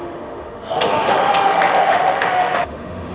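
Natural sound of a basketball game in a gym: a long held shout over a quick run of claps, starting about a second in and cutting off abruptly near the end.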